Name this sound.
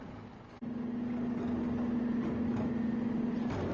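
garbage truck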